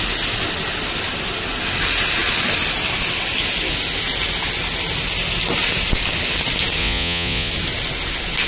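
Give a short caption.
Marinated chicken leg pieces sizzling steadily as they fry in hot oil in a pan, with a few sharp knocks now and then.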